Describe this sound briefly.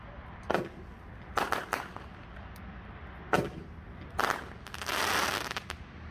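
Winda "Fun Fuel" 50-shot, 200-gram consumer fireworks cake firing: a rapid, irregular run of launch thumps and aerial bursts with crackle, coming in quick clusters.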